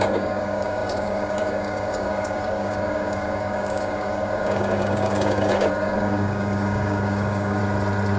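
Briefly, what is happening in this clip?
A powered drilling machine runs steadily as a 4.2 mm tapping drill cuts right through a metal block. The motor gives a constant hum, with scattered faint ticks from the cutting.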